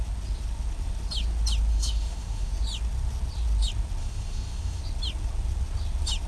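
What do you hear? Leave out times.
Common blackbird nestling begging.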